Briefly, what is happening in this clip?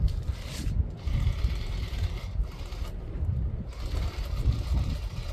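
Outdoor ambience: a fluttering low rumble of wind on the microphone.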